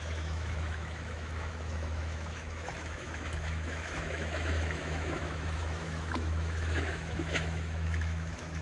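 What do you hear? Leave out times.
Calm seawater lapping and trickling at the surface around swimmers, with a few small splashes and drips. A steady low hum runs underneath.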